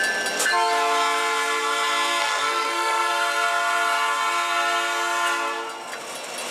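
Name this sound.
train horn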